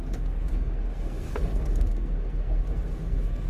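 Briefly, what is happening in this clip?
A 1-ton truck driving on the expressway: steady low engine and road rumble, with a few short knocks from bumps in the road.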